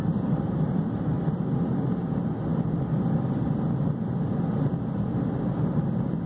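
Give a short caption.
Steady low roar inside the passenger cabin of an Airbus A320 during the climb after takeoff: engine noise and airflow over the fuselage, even in level throughout.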